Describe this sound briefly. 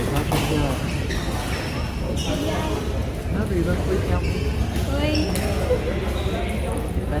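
Badminton rackets striking shuttlecocks on several courts, giving sharp cracks at irregular intervals, mixed with short high squeaks and a background of distant players' chatter.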